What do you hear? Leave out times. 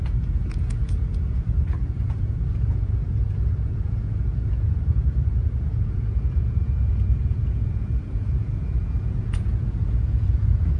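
Steady low rumble inside a container ship's wheelhouse with the ship under way.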